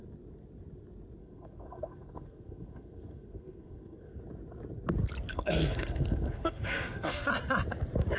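Muffled low rumble of water heard through a waterproof camera held underwater. From about halfway, water splashes and sloshes against the camera in four or five irregular bursts.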